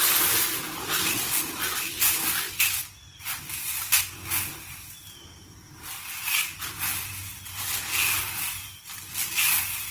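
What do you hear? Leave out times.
Deer feed (corn and sunflower seeds) poured from a bag into the all-metal hopper of a Game Winner Short Stack deer feeder: a dense rattling hiss of grain running into the drum.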